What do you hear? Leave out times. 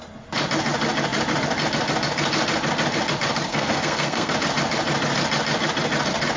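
Brother SE625 embroidery machine stitching at speed, its needle running in a fast, even rhythm, as it works through the last part of the design.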